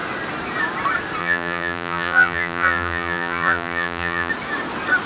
Soundscapes > Nature
Birds on the coast 3
Tascam DR-60 LOM Uši Pro (pair)